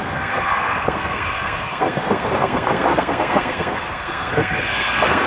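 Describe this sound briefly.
Boeing 737's twin turbofan engines running at low taxi power, a steady jet whine and rush with faint held tones in it.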